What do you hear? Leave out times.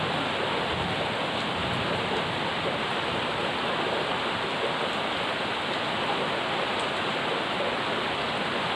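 Rain falling steadily, a dense even hiss of water on plants and paving.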